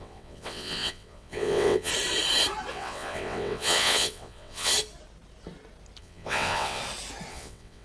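A man making loud breathy sounds with his mouth, in about five bursts of half a second to a second and a half each.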